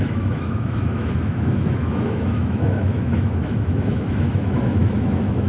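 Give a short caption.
Freight train cars rolling past below, a steady rumble and clatter of wheels on the rails.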